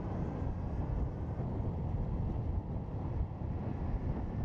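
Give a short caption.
Steady rushing, rumbling ride noise from an electric enduro motorbike moving along a street.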